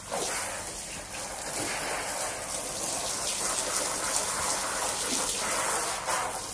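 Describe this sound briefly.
Water running and splashing into an inflatable paddling pool as it is filled, swelling and easing in strength.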